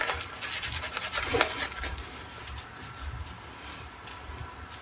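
Shaving brush rubbing lather onto a stubbly cheek in soft, uneven strokes, mostly in the first two seconds, then fainter.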